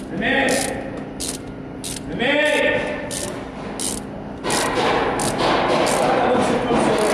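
A ratchet wrench clicking in repeated short strokes, about one every two-thirds of a second, as bolts in an engine bay are worked. The clicking turns busier and denser about two-thirds of the way through, with brief voices in between.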